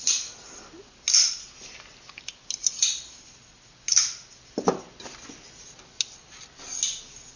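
Titanium framelock folding knives being opened and closed by hand: about six sharp metallic clicks and snaps as the blades swing out and lock up on the carbidized lock bar, then are released and shut.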